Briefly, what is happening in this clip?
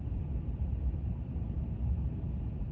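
Electric commuter train running along the line, heard from inside the carriage: a steady low rumble of wheels on rails.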